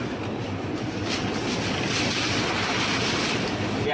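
Leaves rustling in a tree canopy: a rushing, hissy noise that swells about two seconds in and eases off shortly before the end.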